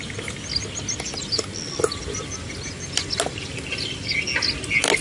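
Open-air background with small birds chirping faintly, a few light clicks as a child digs in sand with a small plastic scoop, and one louder sharp knock about five seconds in.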